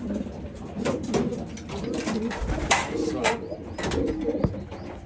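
Homing pigeons cooing repeatedly in a loft, many overlapping low calls, with a few sharp knocks among them.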